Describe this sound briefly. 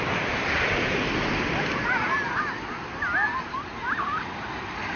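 Surf washing up the beach in a steady rush.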